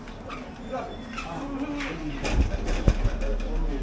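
Low, indistinct voices of a group talking as they walk, with a couple of sharp knocks about three seconds in.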